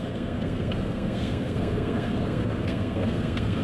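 Running sound heard inside a JR East E257 series limited express train pulling out of the station at low speed: a steady low rumble with a few faint clicks.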